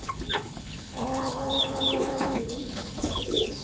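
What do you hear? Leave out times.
A flock of chickens clucking while they feed, with chicks peeping in quick runs of short, high, falling calls.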